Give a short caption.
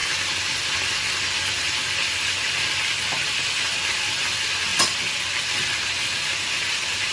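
Marinated conger eel pieces sizzling steadily as they fry in oil in a pan.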